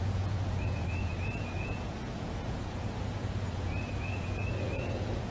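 A bird outdoors singing a short phrase of four or five quick high chirps, twice, over a steady low hum.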